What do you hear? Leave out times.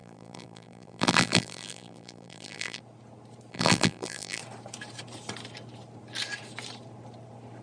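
Handheld border punch snapping down through white cardstock.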